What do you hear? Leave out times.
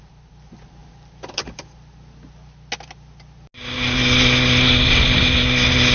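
Motorcycle engine running steadily at highway speed with heavy wind and road rush, heard from the rider's position.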